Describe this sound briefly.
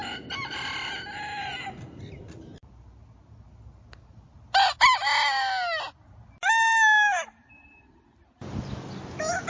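Roosters crowing.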